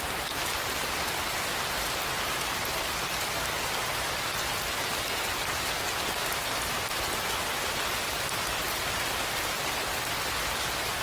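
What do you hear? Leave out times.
Steady rain falling, an even hiss, with a few louder single drops standing out now and then.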